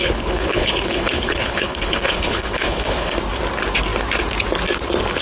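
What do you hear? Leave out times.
A person biting into and chewing a shawarma wrap close to the microphone, with frequent small moist mouth clicks.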